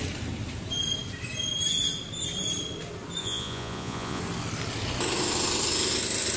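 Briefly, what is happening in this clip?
Busy street traffic.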